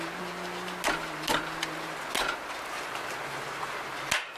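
Four sharp metallic clicks and taps from a hand tool worked against the fittings at a Ford Coyote engine's coolant water neck, where a bleeder screw is being fitted. The last click, near the end, is the loudest.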